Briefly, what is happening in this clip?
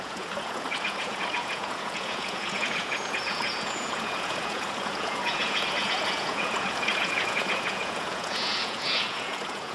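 Flooded rice-paddy ambience.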